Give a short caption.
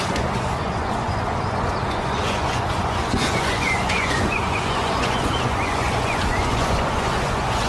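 Hands digging through loose compost to lift new potatoes, the soil rustling and crumbling over a steady background hiss.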